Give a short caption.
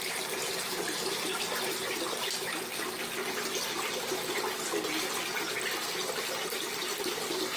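Water trickling steadily as it spills over the tiers of a small stone fountain into its basin.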